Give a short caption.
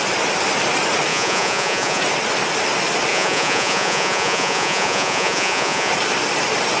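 Hurricane wind and heavy rain: a steady, dense rushing noise that does not let up.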